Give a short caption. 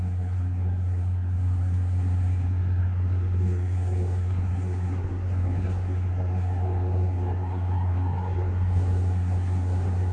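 Chichibu Railway electric commuter train pulling away from a station platform: its motor whine rises steadily in pitch as it accelerates past, over a steady low hum. A few sharp clicks follow in the later part.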